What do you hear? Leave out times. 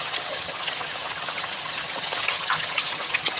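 Fish-paste-stuffed beancurd pieces shallow-frying in hot oil in a nonstick frying pan.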